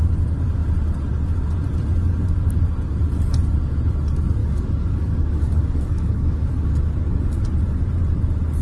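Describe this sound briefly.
Steady low rumble of a car driving on a highway, heard from inside the cabin, with a few faint ticks now and then.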